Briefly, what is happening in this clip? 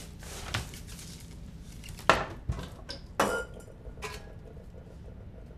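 Kitchen dishes, pans and cutlery clattering and wooden cupboard doors knocking as things are rummaged through: a run of irregular sharp clinks and knocks, a few of them ringing briefly, with quieter gaps between.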